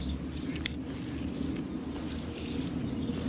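Small birds chirping over steady low outdoor background noise, with a single sharp click about half a second in.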